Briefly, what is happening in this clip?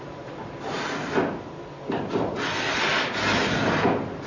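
Rubbing and scraping against a thin 2024-T3 aluminium wing skin as lines are drawn on its inside face along the ribs and spars, in several separate strokes.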